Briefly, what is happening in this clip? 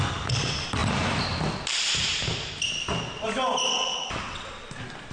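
A basketball dribbled on a hardwood gym floor, with repeated sharp bounces and sneakers squeaking as the players cut and drive, in a large echoing gym.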